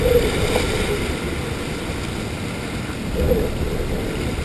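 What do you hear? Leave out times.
Small sea waves washing in over a rocky shore and draining back.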